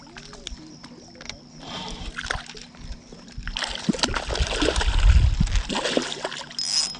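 Hooked trout splashing and thrashing at the water's surface as it is reeled in, loudest a little past halfway through.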